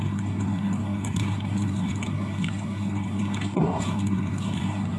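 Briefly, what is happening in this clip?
Wire whisk stirring pancake batter in a ceramic bowl.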